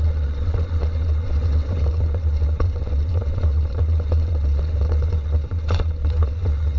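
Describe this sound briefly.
Wind rumble on the handlebar-mounted camera's microphone as a bike descends a rough gravel and stone track, mixed with constant rattling and knocking from the bike and mount shaking over the stones.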